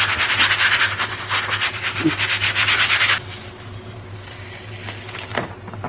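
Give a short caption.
Brisk hand rubbing on the back of a sheet of printmaking paper laid over a gel printing plate, burnishing it to pull the print.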